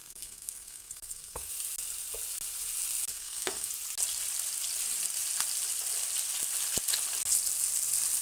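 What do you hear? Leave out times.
Chicken seekh kababs sizzling as they shallow-fry in a little oil in a nonstick pan.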